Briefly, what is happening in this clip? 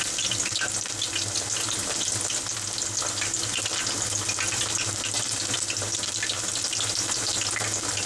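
Vegetable tempura (battered eggplant and green shoots) deep-frying in a pot of oil, giving a steady, dense crackling sizzle.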